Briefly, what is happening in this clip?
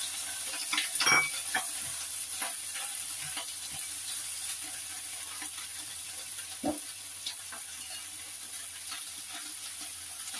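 Vegetables sizzling in hot oil in a steel frying pan, stirred with a spatula, with small clicks of the utensil against the pan.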